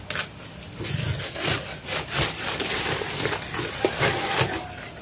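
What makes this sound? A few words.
beehive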